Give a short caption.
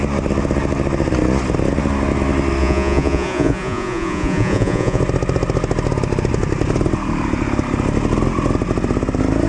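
Dirt bike engine revving in repeated short throttle blips and dropping back again, as the bike is ridden slowly over rocks in a trials-style section, with a few knocks along the way.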